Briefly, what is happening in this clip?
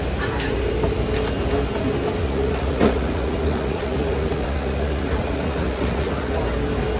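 Steady machinery hum and rumble of an airliner parked at the gate.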